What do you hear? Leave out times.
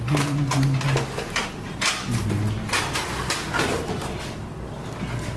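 Unpacking handling noise: a cardboard packing insert scraping and knocking as it is slid off and lifted out of the box, with plastic wrap rustling and an oven's wire grill rack, baking tray and rotisserie parts clinking.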